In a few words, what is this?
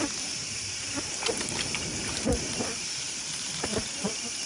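cast net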